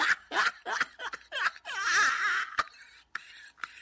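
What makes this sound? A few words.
voice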